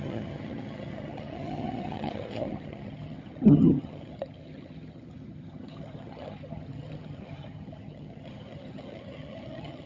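Electric RC speedboat's Leo 2845 brushless motor and two-blade aluminium propeller whining as it runs out on the water, the pitch slowly rising and falling. About three and a half seconds in, a short, loud whine sweeps steeply down in pitch.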